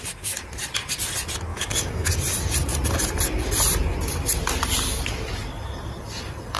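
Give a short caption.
Paper rustling and crinkling as hands fold and pull open a pink paper boat.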